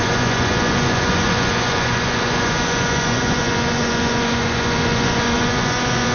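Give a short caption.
Electric brushless motor (NTM 2836 1200kv) spinning a 10x5 APC propeller on an FX-61 Phantom flying wing in flight: a steady droning whine.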